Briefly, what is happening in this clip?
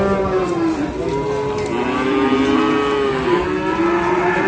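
Cattle mooing: several long, wavering calls overlapping one another.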